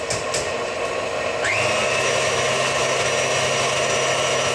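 Stand mixer starting up about one and a half seconds in, its motor whine rising and then running steadily as it mixes cake batter. A few light taps come just before it starts.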